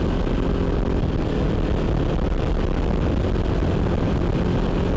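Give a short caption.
Motorcycle engine running steadily at cruising speed, its pitch creeping up slightly over the stretch, over a heavy low wind rumble on the microphone.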